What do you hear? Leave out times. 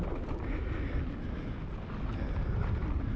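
Wind rushing over the microphone of a ride camera on a mountain bike descending a dirt bike-park trail, mixed with the tyres and bike clattering over the dirt. The noise is steady and loud, with a few brief dips.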